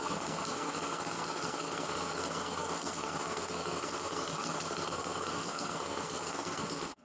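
Scratch-built single-cylinder two-stroke opposed-piston model petrol engine with spark ignition running steadily. The sound cuts off suddenly near the end.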